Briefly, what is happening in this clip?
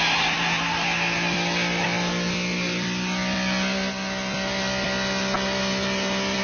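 Ferrari 275 GTB V12 engine driven hard through the gears: the revs climb and drop sharply with each gear change several times.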